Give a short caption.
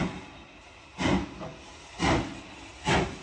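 Steam locomotive No. 32424, an LB&SCR H2 Atlantic 'Beachy Head', starting a train from standstill: after a short whistle.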